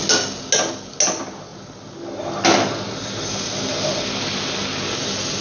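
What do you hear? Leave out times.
Coconut oil sizzling steadily in an aluminium kadai as an achappam (rose cookie) deep-fries.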